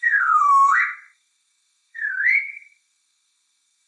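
African grey parrot whistling twice, each whistle swooping down and then back up. The first is about a second long, the second, about two seconds in, is shorter.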